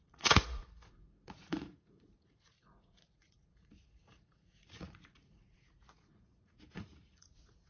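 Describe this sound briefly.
Handling a Kinder Joy egg.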